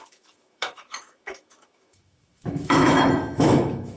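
A few light knocks, then near the end two loud bouts of steel clattering and scraping as a flat steel bar is laid down against the steel base plate and workbench.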